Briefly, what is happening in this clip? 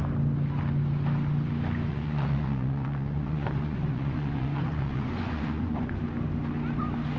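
A steady low engine hum with several held tones.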